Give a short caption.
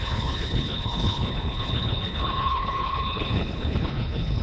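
Passenger train rolling along the track with a steady rumble of steel wheels on rail.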